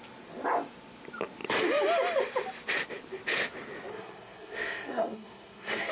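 Two-and-a-half-week-old greyhound puppies yipping and squealing as they scuffle. There is a quick run of short, wavering cries about one and a half seconds in, and another brief one near the end.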